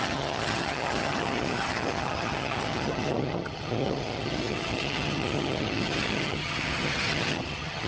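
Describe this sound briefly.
Boeing 737-300's twin CFM56-3 turbofan engines at takeoff thrust through the takeoff roll and lift-off.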